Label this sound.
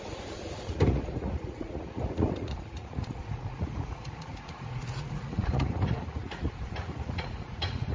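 hand tool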